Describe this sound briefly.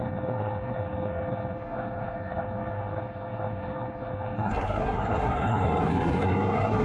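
Honda Deauville NT650V's V-twin engine running gently at low speed.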